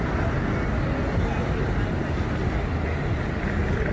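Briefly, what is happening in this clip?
Steady low rumble of background noise, with faint voices in it.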